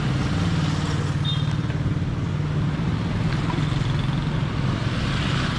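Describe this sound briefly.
Motorcycle traffic on a busy street: a steady rumble of engines and road noise.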